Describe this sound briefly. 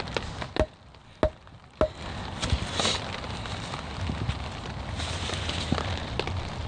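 Batoning wood with a fixed-blade survival knife.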